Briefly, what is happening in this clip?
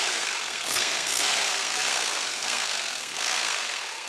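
Corded electric hammer drill in chisel mode, hammering old plaster off a brick wall.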